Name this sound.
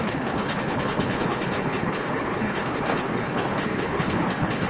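mechanism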